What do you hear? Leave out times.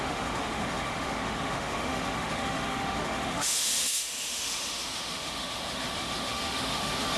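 WAP7 electric locomotive running with a steady hum and a thin whine.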